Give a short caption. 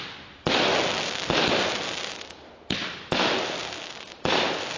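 Black Scorpion 'Uncle Sam' 16-shot 200-gram firework cake going off.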